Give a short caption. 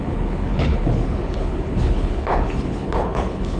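Chalk writing on a chalkboard: quick runs of sharp taps and short scrapes as each stroke is laid down, broken by brief pauses between words.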